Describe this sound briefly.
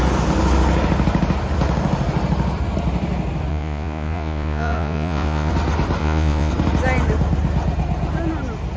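Go-kart engines running as karts drive past on the track.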